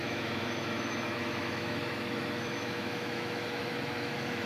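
Ridgid R4510 portable table saw running steadily, its blade ripping a laminate flooring plank.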